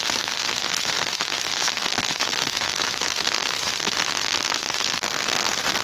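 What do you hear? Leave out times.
Steady rain pattering, a dense run of fine ticks with no break.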